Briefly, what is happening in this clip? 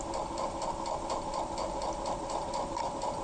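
Compact electric household sewing machine stitching through cloth at a fast, even rate.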